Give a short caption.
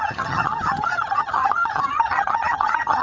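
A large flock of lesser Canada geese calling overhead.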